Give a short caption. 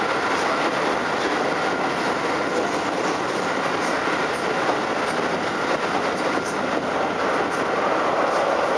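Keikyu New 1000 series motor car with Mitsubishi IGBT-VVVF drive running at speed, heard from inside the car: a steady rumble of wheels on rail with light clickety-clack over rail joints.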